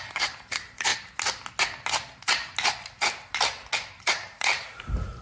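Hand-twisted pepper mill grinding pepper, a steady run of clicks about three a second that stops about four and a half seconds in, followed by a low thump near the end.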